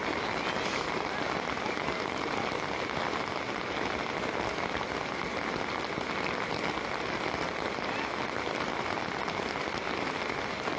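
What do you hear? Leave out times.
Steady rain, a dense even patter of raindrops.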